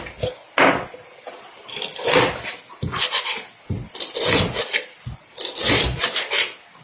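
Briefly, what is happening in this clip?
Large kitchen knife chopping and slicing on a plastic cutting board.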